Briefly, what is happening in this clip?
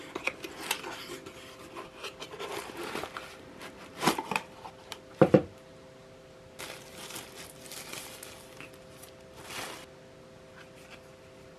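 Cardboard packaging box handled and opened by hand: flaps scraping and rustling.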